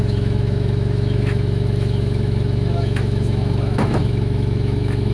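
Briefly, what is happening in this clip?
Toyota forklift's engine running steadily at idle, a constant low hum.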